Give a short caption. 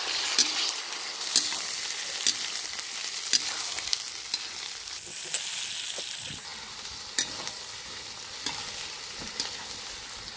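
A metal ladle scrapes and knocks against a large iron pot as onions fry.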